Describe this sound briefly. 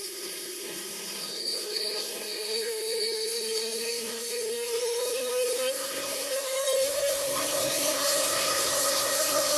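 Quadrotor brushless outrunner motor clamped in a vise, spinning a propeller and speeding up: a whine that climbs steadily in pitch and grows louder throughout.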